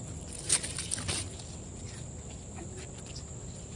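Leaves and twig rustling as a branch is handled, a few brief rustles about a second in, over a steady high insect drone in the background.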